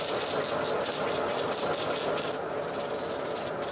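Hand-squeezed bulb pump of a hair-fiber spray applicator puffing air in quick repeated squeezes, about five a second, as it sprays hair-building fibers. The puffs become sparser and fainter in the second half.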